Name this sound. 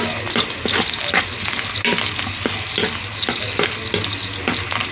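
frying food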